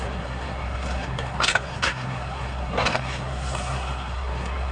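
Norwood portable sawmill's engine idling with a steady low hum, while sawn boards knock and clatter a few times as they are pulled off the mill bed.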